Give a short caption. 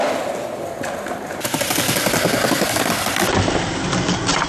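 Skateboard wheels rolling over stone paving.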